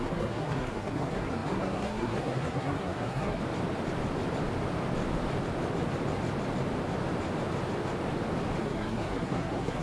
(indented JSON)
{
  "title": "Lithuania, Uzpaliai, turbine at hydro power plant - turbine at hydro power plant",
  "date": "2012-03-29 16:15:00",
  "description": "turbine and falling water at the hydro power plant dam",
  "latitude": "55.65",
  "longitude": "25.58",
  "altitude": "89",
  "timezone": "Europe/Vilnius"
}